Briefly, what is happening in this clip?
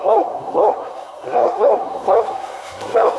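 Hunting laika barking repeatedly at a marten treed above it, about nine sharp barks, many in quick pairs. This is the dog baying the treed game to hold it for the hunter.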